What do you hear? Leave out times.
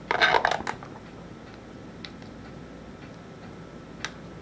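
Handling noise of a multimeter test probe and a battery: small clicks and scrapes as the probe tip is pressed and shifted on the battery terminal.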